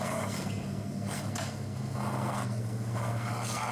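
An engine running steadily with a low hum, with short hissing noises about once a second and a sharp click about one and a half seconds in.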